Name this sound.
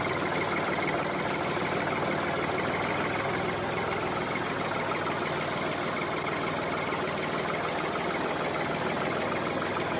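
tractor engine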